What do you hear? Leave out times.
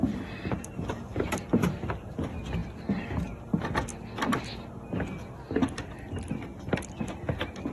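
Footsteps on a wooden boardwalk.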